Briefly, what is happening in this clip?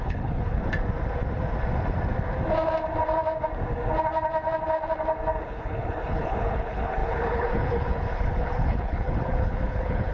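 Wind buffeting the microphone and tyre roar as a cruiser bicycle coasts fast downhill on asphalt, with the tyres humming steadily in a tone that drifts slightly with speed.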